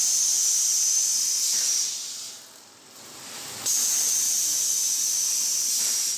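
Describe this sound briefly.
Automatic PP woven-sack cutting machine running in a repeating cycle.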